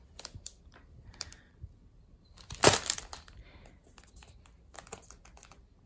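Plastic packaging being handled, crinkling in short irregular crackles, with the loudest rustle about three seconds in.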